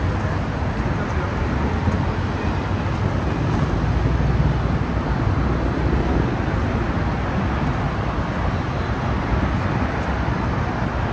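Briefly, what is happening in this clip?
Steady city street noise, mostly road traffic, with a low rumble that holds at an even level.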